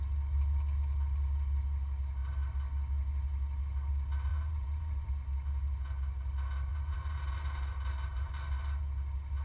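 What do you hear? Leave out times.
Off-road 4x4's engine idling steadily, picked up by a camera under the chassis, with a few light clatters from the vehicle.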